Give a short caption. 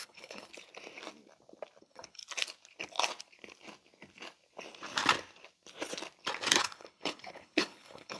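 Close-miked eating of a crisp Pizza Hut Melt: irregular bites, crunching and chewing with mouth clicks.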